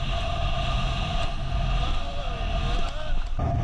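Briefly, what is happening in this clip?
Motorboat running at speed: a steady engine drone with heavy low rumble and wind on the microphone, the hull knocking over the chop now and then.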